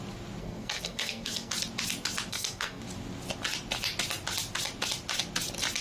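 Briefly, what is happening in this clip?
Tarot cards being shuffled by hand.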